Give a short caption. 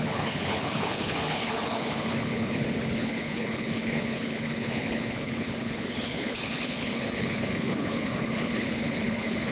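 PP woven bag and PE film washing line running: loud, steady machinery noise of motors, conveyor and water spray washing.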